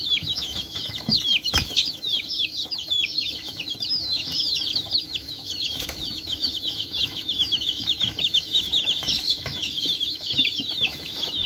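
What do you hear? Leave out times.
A brood of young chicks peeping all together, a dense, unbroken chorus of short, high, falling cheeps.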